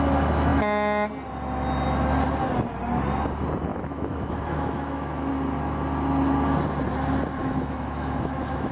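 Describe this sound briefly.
Mack 12-litre inline-six turbo diesel running.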